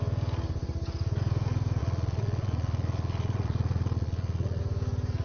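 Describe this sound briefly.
Small motorcycle engine running steadily under way, its fast, even exhaust pulses the loudest sound.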